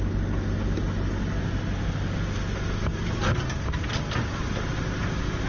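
Backhoe loader engine idling steadily, with a few short knocks about halfway through.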